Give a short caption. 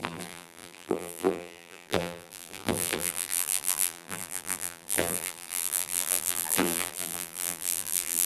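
A bristle detailing brush scrubbing wet, soapy painted and plastic panels in quick back-and-forth strokes. The strokes come in runs with short pauses between them.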